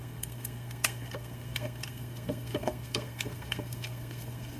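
Irregular small clicks and ticks of a hex screwdriver turning a screw into the aluminium print-head block of a 3D printer, the sharpest click about a second in, over a low steady hum.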